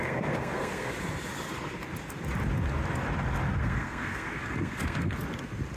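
Wind buffeting the microphone: a low, uneven rumble that swells and eases.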